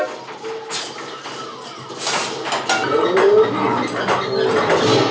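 Western shooting-gallery game sounds as targets are hit with its rifles: a short horn-like tone at the start, sharp hits about a second in, a loud noisy blast a little after two seconds, then a busy jumble of effects with a rising wail.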